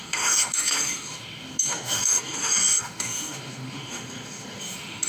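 Metal spoon stirring milk in a ceramic cup, with faint clinks and scrapes against the cup's sides and bottom.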